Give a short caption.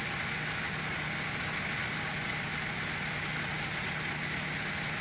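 The Tecnam P2002 Sierra's Rotax 912 four-cylinder engine and propeller drone steadily in flight, heard from inside the cockpit.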